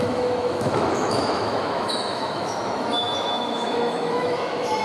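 Indoor basketball play in a large, echoing hall: a ball bouncing on the wooden court and sneakers squeaking in short high squeals, over a haze of voices from the bench and spectators.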